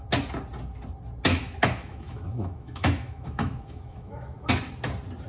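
Plastic BMW kidney grille being pressed into the front bumper: a run of about eight sharp plastic clicks and knocks, irregularly spaced, as the clips are worked into place.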